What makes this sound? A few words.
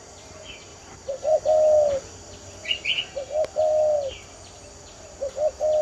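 spotted dove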